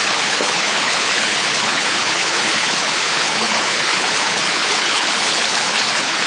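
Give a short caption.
A steady, even hiss of outdoor background noise, with a few faint ticks scattered through it.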